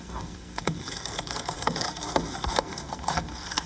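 A long wood screw being driven by hand with a screwdriver through a door jamb into the wall framing, to pull the jamb tight and take out the door's sag. About a second in, a quick run of irregular clicks and creaks begins as the screw bites into the wood, and it eases off near the end.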